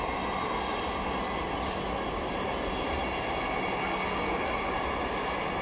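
Dhaka Metro Rail (MRT Line 6) train heard from inside the carriage while running: a steady rumble and rush of the moving train, with faint steady high tones running through it.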